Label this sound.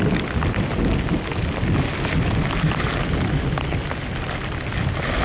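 thunderstorm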